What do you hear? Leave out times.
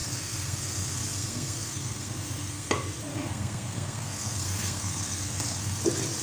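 Milk-soaked semolina hitting hot ghee in a nonstick karahi and frying.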